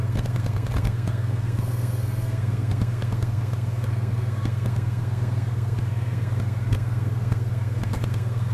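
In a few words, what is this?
hum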